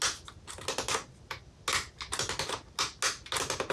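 Repeated sharp plastic clicks, a dozen or so at an irregular pace, from a cordless drill's trigger and forward/reverse switch being worked while the motor stays silent: the drill is dead in both directions, which the owner puts down to the old battery's overcurrent protection having cut out.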